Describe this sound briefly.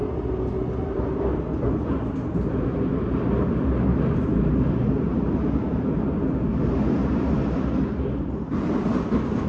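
Kawasaki Nippon Sharyo C751B metro train heard from inside the car while running.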